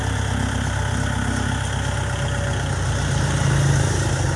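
Kubota L4508DI tractor's diesel engine running steadily under light throttle as the tractor climbs loading ramps onto a truck, growing a little louder about three seconds in.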